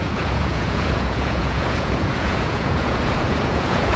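Motor yacht cruising past: a low steady engine drone under the rushing of water from its hull and wake.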